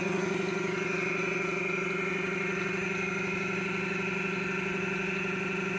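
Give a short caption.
Belt-driven electric air compressor on a 10-gallon tank running steadily, its motor and single-cylinder pump holding an even pitch.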